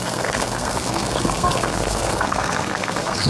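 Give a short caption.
Pork sinigang broth boiling in a metal pot: a steady bubbling with many fine crackles and pops.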